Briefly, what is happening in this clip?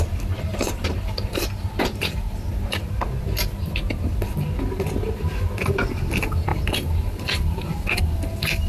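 A person eating rice and curry with his hand.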